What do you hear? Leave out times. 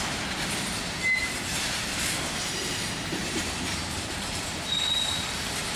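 Loaded freight cars of a slowly moving train rolling past, a steady rumble of steel wheels on rail.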